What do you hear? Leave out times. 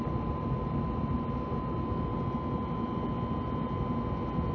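Airbus A320neo cabin noise from a window seat beside the Pratt & Whitney geared turbofan in flight: a steady rush of engine and airflow with a steady high tone running through it.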